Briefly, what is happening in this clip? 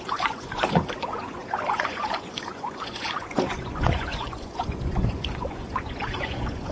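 Kayak paddle strokes dipping and splashing in calm bay water, with water running off the blades.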